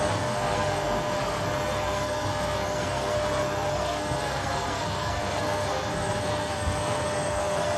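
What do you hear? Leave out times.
Canister vacuum cleaner running steadily as its hose nozzle is worked over fabric sofa upholstery, a steady whine over the even rush of its air flow.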